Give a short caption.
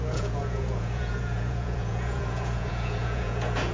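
A steady low hum under the whole stretch.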